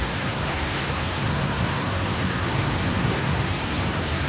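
Heavy rain pouring down steadily on pavement and grass. Under it, a vehicle's engine passing on the wet road is faintly heard in the middle.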